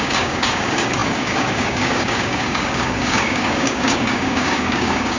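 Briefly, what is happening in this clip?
Hot oil in an electric deep fryer sizzling with a steady hiss and many small crackles around a deep-fried pork hock as it is lifted out.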